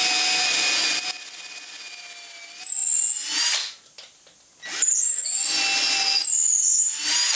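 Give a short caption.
Cordless drill boring a hole into the underside of a small wooden workpiece.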